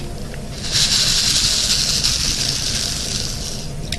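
Crystal diamond-painting drills spilling from a bag into a plastic drill tray and rattling in it: a steady, high, hiss-like rattle that starts about a second in and stops just before the end.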